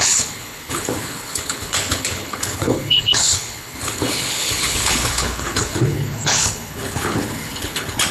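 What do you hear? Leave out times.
Plastic zipper film welding machine running: a busy clatter of small mechanical clicks.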